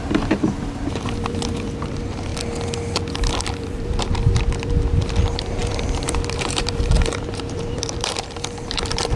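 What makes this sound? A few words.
trolling motor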